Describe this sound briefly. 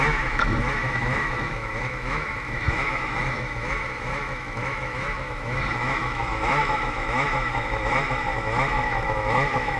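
Ski-Doo snowmobile engine running while the sled works through deep powder, its pitch wavering up and down.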